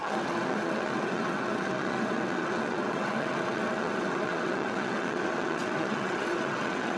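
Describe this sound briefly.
Metal lathe running with a resharpened twist drill fed from the tailstock into a spinning steel bar, giving a steady machine hum mixed with cutting noise.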